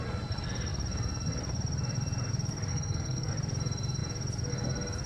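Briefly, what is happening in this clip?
Outdoor rural ambience.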